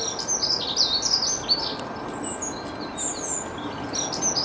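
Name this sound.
songbird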